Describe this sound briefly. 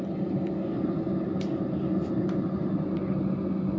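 Small electric fan motor inside a homemade cardboard mini air conditioner running, a steady hum with a rush of blown air.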